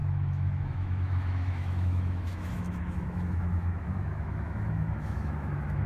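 Peterbilt four-axle flatbed truck's diesel engine running, a steady low drone heard from inside the cab.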